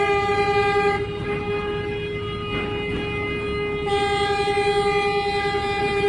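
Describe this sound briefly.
A ship's horn sounding one long, continuous blast, a warning during a collision between container ships.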